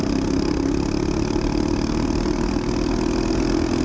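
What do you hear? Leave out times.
Onboard sound of a Briggs & Stratton LO206 single-cylinder four-stroke kart engine running under load on track.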